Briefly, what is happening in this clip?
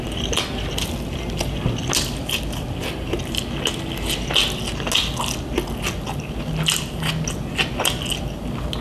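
Close-miked chewing of a bite of Burger King's Impossible Whopper: wet mouth clicks and crunching at an irregular pace.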